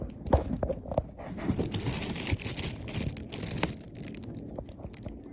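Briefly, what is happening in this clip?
Crinkling and rustling handling noise with scattered sharp clicks and knocks.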